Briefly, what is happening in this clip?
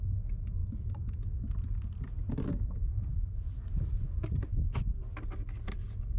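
Plastic motor-oil bottles clicking and knocking as they are handled and swapped on a no-spill funnel while oil drains into the engine's filler, over a steady low rumble.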